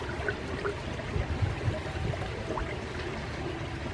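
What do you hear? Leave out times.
Swollen, fast-flowing muddy river rushing steadily past the bank, its current running high after days of rain.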